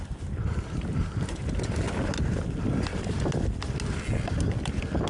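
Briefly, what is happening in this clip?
Commencal Meta TR29 mountain bike rolling along a dry dirt singletrack: steady wind rush on the microphone and tyre rumble over dirt, with many sharp clicks and rattles as the bike jolts over bumps.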